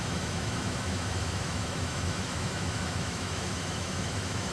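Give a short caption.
Steady low rumble of an Airbus A320 cockpit in flight on approach: engine and airflow noise as played in a flight simulator, unchanging throughout.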